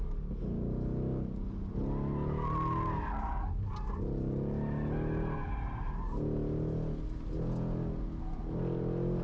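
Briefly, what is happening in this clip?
Ford Mustang Mach 1's 5.0-litre Coyote V8 driven hard around a track, its pitch climbing and dropping repeatedly as it accelerates and backs off between corners.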